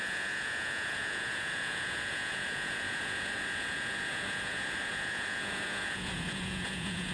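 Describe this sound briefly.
Onboard sound of a Dallara-Volkswagen Formula 3 car's four-cylinder engine running at high revs at racing speed.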